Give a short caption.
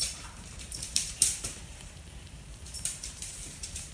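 A puppy's claws tapping on a wooden floor in soft scattered clicks, with her paw knocking against an upturned stainless steel dog bowl.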